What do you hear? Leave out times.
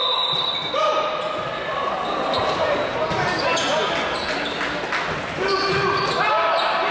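Indoor volleyball rally in a large gym: a steady hubbub of spectators' and players' voices with players calling out, broken by sharp smacks of the ball being hit.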